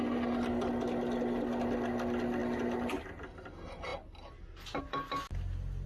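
Electric drill running steadily as a twist bit cuts through a steel knife blank, then cutting out about three seconds in. A few sharp clinks follow, and a low machine hum starts near the end.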